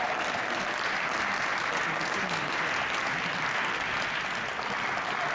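Audience applauding, many hands clapping steadily, easing off slightly toward the end.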